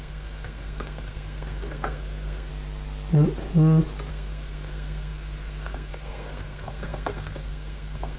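Typing on a computer keyboard, irregular key clicks, over a steady low electrical hum. About three and a half seconds in there is a brief wordless vocal sound.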